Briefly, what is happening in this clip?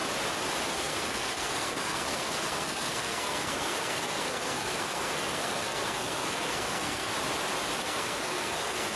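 Steady, even rushing hiss with no distinct events, unchanging throughout.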